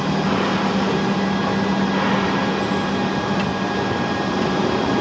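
Steady mechanical running noise with a low, even hum.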